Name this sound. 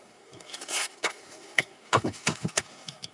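hand saw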